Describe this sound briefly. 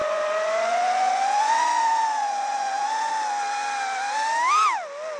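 Brushless motors and propellers of a 5-inch iFlight Nazgul5 FPV quadcopter whining in flight. The pitch rises and falls as the throttle changes.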